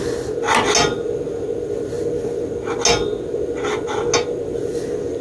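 A few light metallic clicks and taps: two close together about a second in, a sharper single one near three seconds, then several fainter ticks. They come from handling the dial indicator set against the steel table saw blade. A faint steady hum runs underneath.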